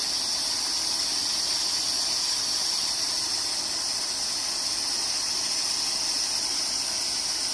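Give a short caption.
Four-paddle-wheel pond aerators running: the steady hum of their 1 HP single-phase electric motors and gearboxes under the churning splash of the paddles beating the water.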